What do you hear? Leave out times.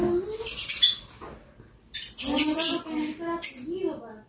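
A child's voice making wordless vocal noises, squeaks and gliding sounds in several short bursts, mixed with brief sharp hissing bursts.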